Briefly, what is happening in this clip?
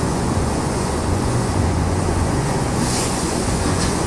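Large drum fan running, a steady loud rushing with a low hum that rises and falls slightly.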